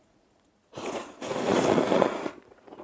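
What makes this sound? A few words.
noodle slurping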